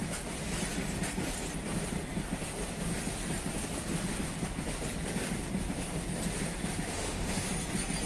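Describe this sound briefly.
Long freight train of covered goods wagons rolling past close by: a steady rumble with wheels clattering over the rail joints.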